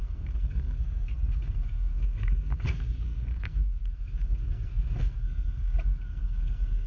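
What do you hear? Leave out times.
Engine of a 2WD Toyota 4Runner dirt-track race truck running hard, heard from inside the cab as a loud, deep drone. A few sharp knocks and rattles of the body and cage come through.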